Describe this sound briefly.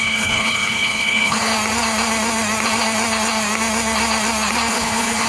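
Small battery-powered electric motor of a knockoff Thomas toy's smoke unit, running with a steady hum as it pumps the bellows that push air up through the smoke box.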